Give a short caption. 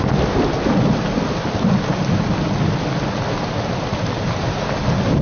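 Thunderstorm.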